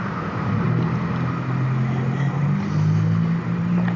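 A low motor hum whose pitch steps up and down a few times, over a faint steady hiss.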